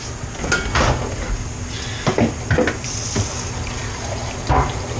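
Knocks and clinks of a lid being handled on a cooking pot, about seven light knocks spread over a few seconds, the loudest near the end.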